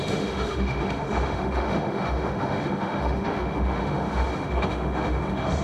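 LG WD-12380FBN front-loading washing machine tumbling a deep load of water: water sloshes and splashes in the turning drum over a pulsing low hum and a faint steady whine from the drum drive.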